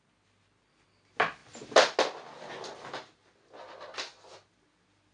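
Handling noise off the picture: a few sharp knocks and clacks with scraping and rubbing between them, loudest about one and a half seconds in, then a softer rustle near the end.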